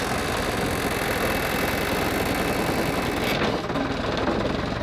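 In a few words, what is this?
forklift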